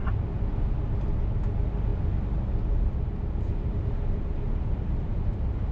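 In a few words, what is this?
truck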